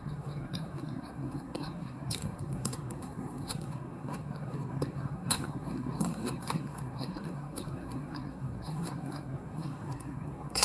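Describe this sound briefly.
Close-up chewing of a mouthful of rice and sautéed bitter gourd with egg: soft wet mouth clicks and smacks throughout.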